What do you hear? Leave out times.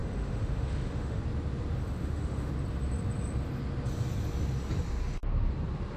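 Steady low rumble of city street traffic.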